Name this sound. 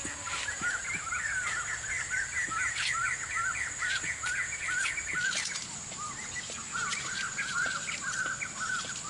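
birds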